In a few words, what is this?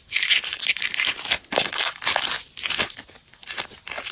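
slime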